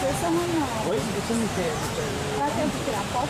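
Indistinct voices talking over a steady rushing noise of a waterfall.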